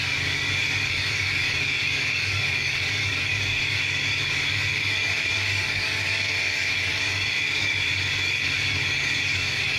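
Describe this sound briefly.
Snowmobile running at a steady cruising speed, heard from the rider's seat: a constant engine drone under a strong, even high hiss.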